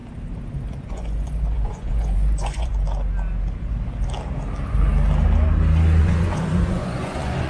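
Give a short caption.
Wind rumbling on the microphone of a camera riding on a bicycle, with car traffic running alongside in the next lane.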